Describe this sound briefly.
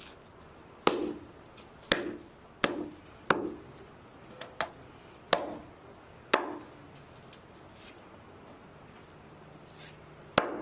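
Large kitchen knife chopping through lamb ribs on a wooden cutting board. Sharp knocks come irregularly.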